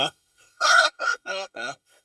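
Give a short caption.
A man laughing hard in a string of short, loud, high-pitched bursts.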